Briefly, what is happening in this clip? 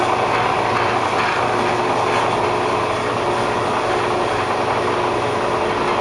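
1995 Hurco three-axis CNC vertical milling machine running under power in auto mode: a steady mechanical whir of its spindle and drives, with several steady tones over it.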